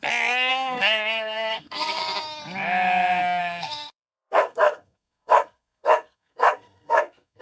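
Two long, wavering bleating animal calls, then a border collie barking, about seven short sharp barks with gaps between them.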